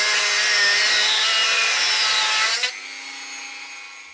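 Rotary tool with a cut-off disc grinding through the ends of steel bolts, a loud high whine with grinding hiss. About three seconds in, the disc comes off the metal and the sound drops to a quieter whine that fades out near the end.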